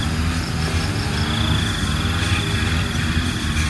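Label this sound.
insects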